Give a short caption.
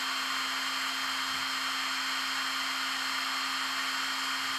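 858D+ hot air rework station's handpiece blower running steadily: an airy rush with a thin high whine, while the heater climbs from cold toward its 350 °C setting.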